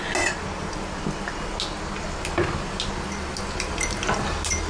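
Mustard seeds and dals frying in hot oil in a nonstick pan, with scattered sharp pops and crackles, roughly one or two a second.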